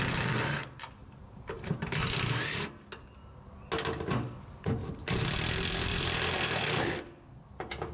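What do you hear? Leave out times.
Impact wrench hammering on the 13 mm bolts of a fuel tank sending unit, run in a series of bursts.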